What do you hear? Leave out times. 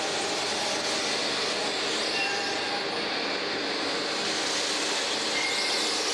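Steady loud mechanical rumble and hiss.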